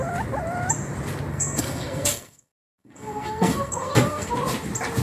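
Domestic hens clucking in short rising calls around feed. The sound drops out completely for about half a second halfway through, then more clucking follows with a few sharp knocks.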